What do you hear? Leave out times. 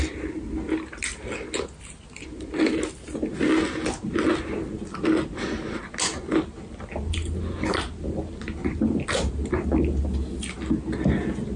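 Close-up chewing and biting of a fried veg samosa, with many irregular crunchy mouth clicks and crackles.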